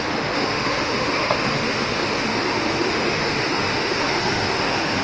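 River rushing over rocks and rapids: a steady, even rush of white water.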